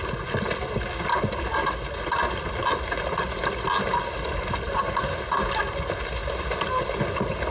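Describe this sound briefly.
Horses' hooves clip-clopping.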